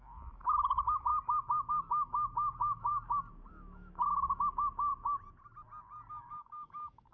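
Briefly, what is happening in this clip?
Zebra dove (perkutut) singing.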